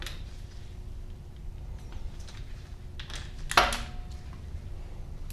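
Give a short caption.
Scattered light clicks and metallic ticks of a socket and torque wrench being fitted to and working the timing chain tensioner bolts on a Datsun L28 straight-six engine.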